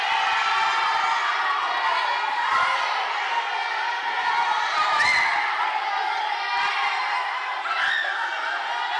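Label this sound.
children crowd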